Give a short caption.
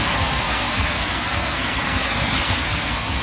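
Steady outdoor street noise: a constant hiss and low rumble of passing traffic.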